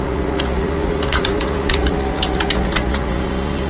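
Computer keyboard keys clicking as a short word is typed, a scattered run of keystrokes over a steady low hum.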